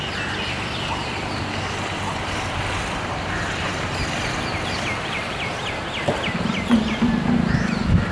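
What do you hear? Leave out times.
Small birds chirping and calling, with quick runs of trilled notes, over a steady outdoor background.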